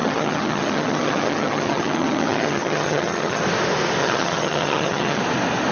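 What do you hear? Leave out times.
Rushing floodwater of a swollen, muddy river in spate: a steady, dense noise of churning water.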